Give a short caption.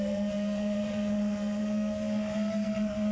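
Armattan Badger 5.5-inch FPV quadcopter's Xing 2306 2450kv brushless motors and propellers running at steady cruise throttle, heard from the onboard GoPro Session 5: a loud low hum with higher whining overtones whose pitch wavers only slightly.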